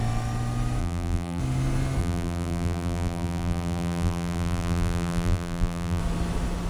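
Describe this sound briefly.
1980 Yamaha XS1100 Special's inline-four engine pulling a top-gear roll-on from 40 to 80 mph, its note climbing slowly and steadily the whole time, over a constant rush of wind noise.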